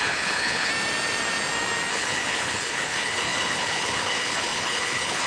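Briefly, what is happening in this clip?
Novarossi 28-7 .28 nitro engine being run in. It is blipped a few times.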